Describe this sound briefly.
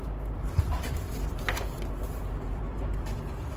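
Paper and card pages of a handmade junk journal being turned and smoothed by hand.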